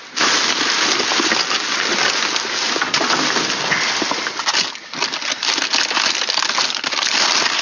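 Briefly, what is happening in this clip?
Plastic bags and food packaging rustling and crinkling loudly and continuously as discarded groceries are rummaged through, with a few brief pauses.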